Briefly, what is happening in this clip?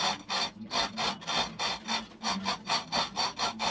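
Manual chain hoist being worked as the bare 302 Ford small-block hanging from it is let down.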